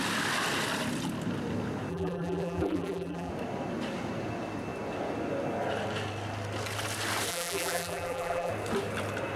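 Ice cubes rattling in plastic as they are moved from a tub into a bucket, then, about six and a half seconds in, a bucket of ice water dumped over a person, splashing for about a second.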